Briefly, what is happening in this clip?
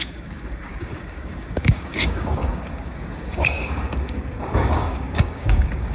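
Hoof nippers cutting a horse's hoof wall: a handful of sharp snips and clicks.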